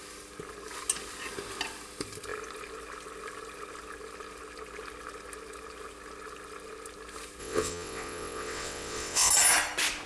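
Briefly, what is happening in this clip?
Light, sparse clicks of tweezers tapping a tennis ball frozen in liquid nitrogen inside a dewar, the ball sounding hard now that the cold has taken its elasticity.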